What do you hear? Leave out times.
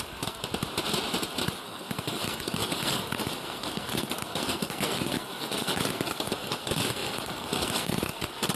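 Chrysanthemum fountain firework burning: a steady hiss of sparks with many sharp crackles and pops.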